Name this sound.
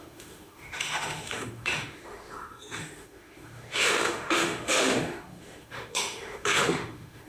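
spoon scraping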